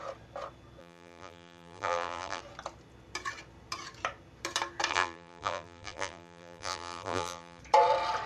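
A metal spoon stirring thick curry in a pressure cooker, scraping and clinking against the pot's sides in irregular strokes. There are louder clattering spells about one and a half seconds in and again near the end.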